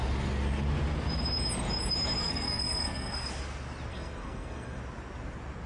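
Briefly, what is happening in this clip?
Wind buffeting the microphone: an uneven low rumble with a rushing hiss, slowly easing off.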